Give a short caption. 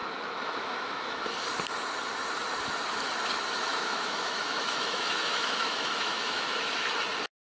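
River rapids rushing, growing gradually louder as the kayak draws near the white water.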